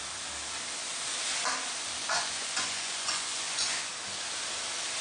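Chopped Chinese chives sizzling in hot oil in a wok over high heat. A metal spatula scrapes and knocks against the pan about twice a second as they are stirred.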